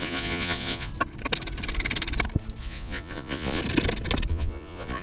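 Wrenches working the ball-joint bolt on a Mercedes W211's upper control arm, with rapid metallic clicking and scraping of steel on steel, in two spells.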